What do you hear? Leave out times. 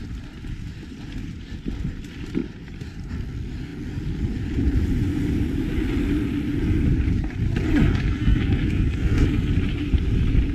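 Lapierre Zesty mountain bike ridden fast down a dirt trail: tyres rolling and crunching over the ground, with the bike rattling and knocking over bumps. Wind rushes on the camera microphone.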